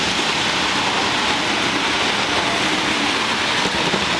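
Model trains running on a layout: a steady rushing hiss of their motors and wheels on the rails.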